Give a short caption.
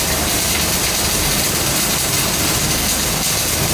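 Steady machinery noise: a continuous hiss over an uneven low rumble, with no breaks.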